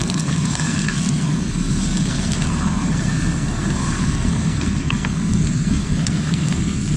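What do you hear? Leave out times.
Beaten eggs sizzling in oil in a small wok over a portable gas-canister stove, with the burner's steady hiss underneath and occasional clicks and scrapes of the utensil stirring the eggs in the pan.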